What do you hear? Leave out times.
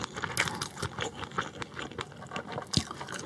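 Close-miked chewing of raw croaker sashimi: a steady run of small wet clicks and crunches.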